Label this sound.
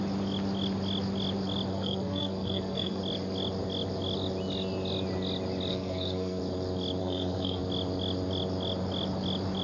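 insect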